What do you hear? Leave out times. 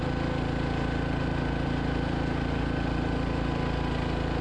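Cub Cadet 109 garden tractor's engine running hard and steady under load while pulling down the track.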